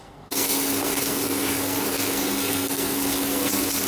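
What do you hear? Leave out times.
A few faint clicks as leafy greens are torn apart by hand.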